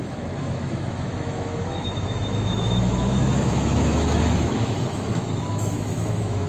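Heavy gas tanker truck with a semi-trailer driving past, its engine running low under steady road and tyre noise, growing louder toward the middle and easing off near the end.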